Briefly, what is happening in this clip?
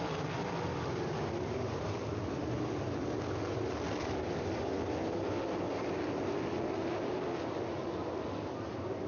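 A field of winged dirt-track sprint cars' V8 engines at full throttle on the green flag: many engines running together, their pitches wavering over each other.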